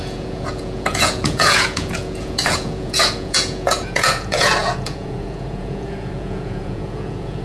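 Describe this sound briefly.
A large metal spoon clinking and scraping against an aluminium saucepan as minced chicken salad is mixed and scooped, in two bursts of quick knocks.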